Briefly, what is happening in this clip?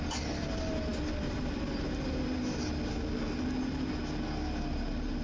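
Volvo B7TL double-decker bus heard from inside the passenger saloon: a steady, vacuum-cleaner-like whine from the engine cooling fan over the engine and road rumble.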